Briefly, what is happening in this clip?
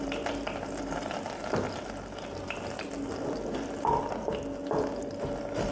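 Crushed garlic cloves sizzling in hot oil with mustard seeds in a non-stick kadai, stirred with a wooden spatula. The steady fizz is broken by scattered short, sharp ticks.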